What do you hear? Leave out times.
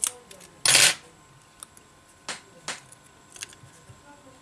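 Tweezers and the small plastic and metal parts of an iPhone 6 charging-port flex module being handled, giving a few sharp light clicks.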